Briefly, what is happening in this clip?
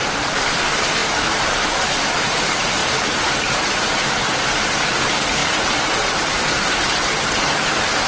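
Steady rain falling, an even, unbroken hiss of raindrops.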